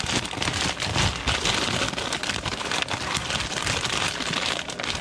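Frozen Honeycrisp apple wedges tipped from a plastic zip-top bag into a frying pan of hot melted butter: a dense, continuous sizzle and crackle, peppered with many small clicks as the slices land, with the plastic bag rustling.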